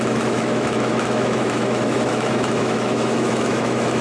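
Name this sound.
rescue saw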